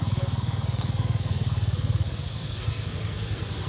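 An engine idling steadily, a low hum made of fast, even pulses.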